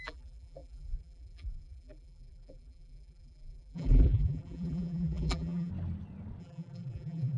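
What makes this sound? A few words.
outboard motor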